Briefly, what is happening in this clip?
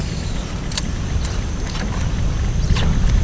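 A canoe on the water.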